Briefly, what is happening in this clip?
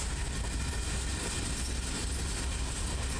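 Freight cars of a long mixed freight train rolling past close by.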